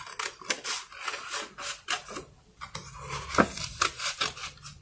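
Scissors cutting a small shape out of card: faint, irregular snips.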